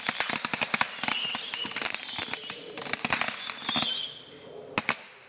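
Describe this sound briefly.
Fireworks packed inside a desktop computer tower going off.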